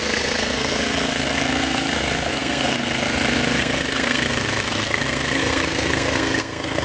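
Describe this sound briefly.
Walk-behind gasoline snowblower running steadily as it clears snow, its engine note wavering up and down.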